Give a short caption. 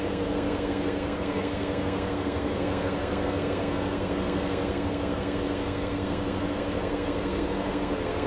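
Steady hum inside the cabin of a New Flyer XDE40 diesel-electric hybrid bus standing still, its Cummins L9 diesel engine idling.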